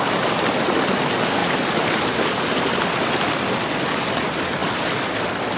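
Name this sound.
river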